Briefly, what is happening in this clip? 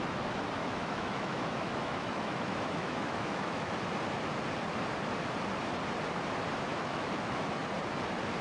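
Colorado River rushing through a riffle.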